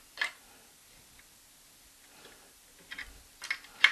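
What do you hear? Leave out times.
Light, irregular clicks and ticks from hands working the axle nut on a scooter's front hub-motor wheel. The clicks come in two clusters with a quieter pause between them.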